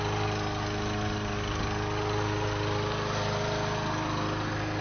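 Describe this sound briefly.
Craftsman gas push mower engine running steadily while cutting grass: a constant-pitched engine hum that holds the same speed throughout.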